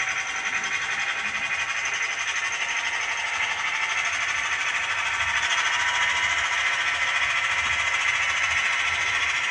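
Model railway train running on the layout: a steady high whir of the model locomotive's electric motor and its wheels on the track, growing slightly louder about four seconds in.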